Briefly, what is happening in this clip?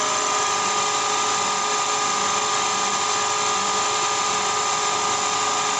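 Milling machine running, a small end mill cutting a lengthwise groove into a metal shaft: a steady, unbroken whine of the spindle and cut.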